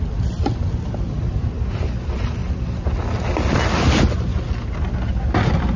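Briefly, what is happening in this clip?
Plastic trash bags being handled and shifted in a dumpster: rustling and crinkling of plastic.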